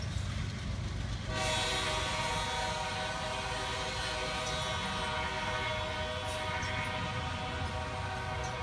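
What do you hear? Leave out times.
CSX diesel locomotive horn sounding its multi-note chord for a grade crossing.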